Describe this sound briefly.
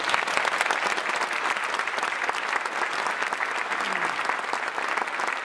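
Audience applauding.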